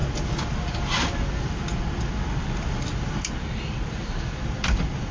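Steady low cabin rumble inside a Boeing 787-9, with a few light clicks and one sharper knock about four and a half seconds in.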